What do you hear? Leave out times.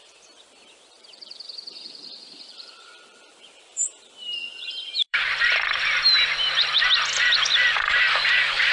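A string of separate sounds.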